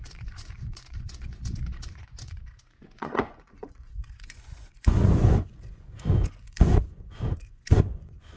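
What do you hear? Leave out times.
Aerosol spray paint hissing in bursts, broken by many sharp clinks and knocks of spray cans and other objects being handled and set down on the work surface.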